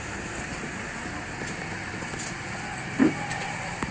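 Steady background traffic noise, with one loud dull thud on the wooden chopping block about three seconds in and a light click near the end.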